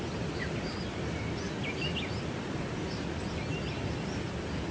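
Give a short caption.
Steady rushing of a waterfall.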